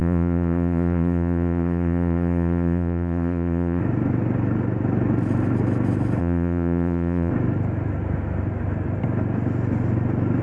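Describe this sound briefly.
Yezdi Roadster's single-cylinder engine running under way, heard from the rider's seat. The engine note shifts in pitch a few times as the speed changes.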